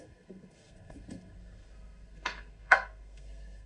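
Two short, sharp clicks about half a second apart, the second louder, from handling a glass jar packed with black olives and coarse salt. Under them is a faint low hum.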